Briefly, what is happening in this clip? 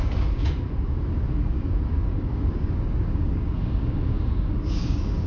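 Interior sound of a JNR 113 series electric train heard from just behind the driver's cab: a steady low rumble throughout.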